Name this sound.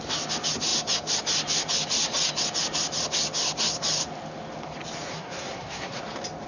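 shoe scrubbing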